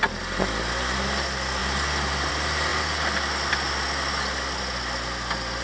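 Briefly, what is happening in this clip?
Willys flat-fender jeep's four-cylinder engine running under load as the jeep drives, its pitch rising and falling with throttle.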